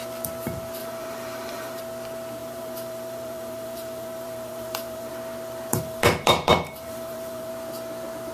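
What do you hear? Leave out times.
Sharp metallic strikes of a mallet on a metal leather tool held on leather over a brass plate.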